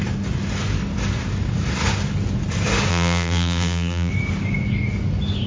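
Birds chirping, a few short whistled notes in the second half, over a steady low hum. Two brief rushes of noise about one and a half and two and a half seconds in are the loudest sounds.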